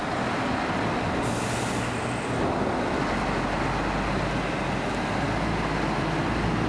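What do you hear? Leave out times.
Scania heavy-haulage trucks' diesel engines running as they pull multi-axle low-loader trailers slowly past.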